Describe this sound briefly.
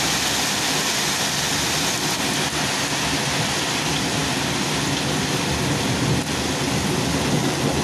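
Heavy hail falling steadily, a dense, even hiss of stones striking roofs and ground.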